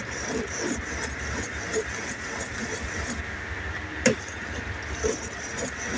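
Metal ladle stirring thick glutinous-rice cocoa porridge (champorado) in a stainless steel pot: faint scraping and small clicks, with one sharp clink of the ladle against the pot about four seconds in, over a steady faint hiss.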